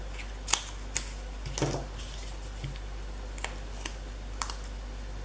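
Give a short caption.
Scattered small clicks and crackles of paper craft work: a roll of double-sided foam adhesive tape and a die-cut paper piece being handled and pressed into place.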